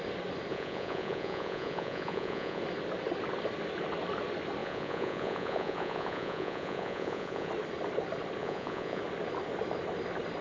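Thin besan sev strands deep-frying in a wide karahi of hot oil: a steady, dense sizzle with many small crackles as fresh dough is pressed through a perforated ladle into the oil.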